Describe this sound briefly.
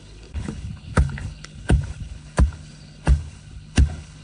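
A wooden stick rammed repeatedly into loose soil around a freshly set wooden post, tamping it firm.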